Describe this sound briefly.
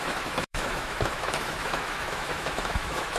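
Steady rain, a dense even hiss of many fine drop hits.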